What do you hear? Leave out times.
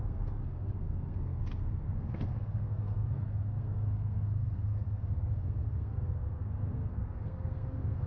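Riding noise from a camera on the handlebars of an Apollo Explore electric scooter moving through city streets: a steady low rumble of road and wind with traffic around, broken by a few sharp clicks and rattles.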